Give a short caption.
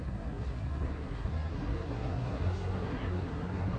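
Steady low rumble of a car running, heard from inside the cabin, with road and traffic noise around it.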